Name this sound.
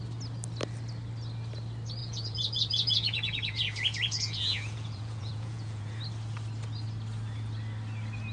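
bird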